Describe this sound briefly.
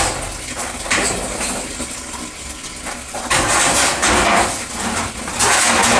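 Irregular clatter and splashing, like pots and water being handled at a wash basin: a few short knocks early on.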